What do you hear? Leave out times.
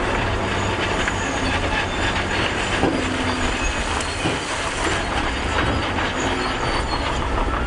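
Diesel engines of a tipper dump truck and a wheel loader running, with a steady clatter of broken stone sliding and tumbling out of the truck's raised bed.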